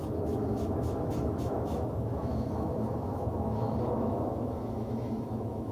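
Fingertips rubbing back and forth over a freshly shaved chin, feeling for missed stubble: short scratchy strokes about three a second that stop after about two seconds, over a steady low hum.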